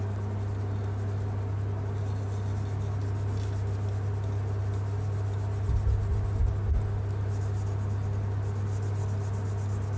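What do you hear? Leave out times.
Felt-tip marker scratching back and forth on paper as a picture is coloured in, with a few sharp clicks and small knocks, over a steady low hum.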